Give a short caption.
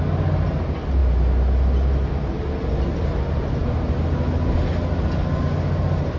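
Scania N94UD double-decker bus's five-cylinder diesel engine and drivetrain running under way, heard from inside the passenger saloon.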